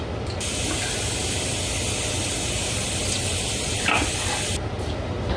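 A steady hiss that starts suddenly about half a second in and cuts off just before five seconds, with one sharp knock about four seconds in, fitting a knife striking a wooden cutting board while a jalapeño is sliced.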